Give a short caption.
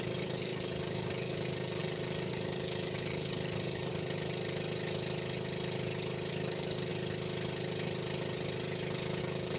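Engine of a motorized outrigger fishing boat running steadily under way, loud and even throughout.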